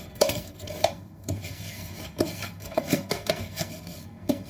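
Thick yogurt being scraped out of a plastic tub into a blender jug: irregular clicks, knocks and scrapes of a utensil against the tub.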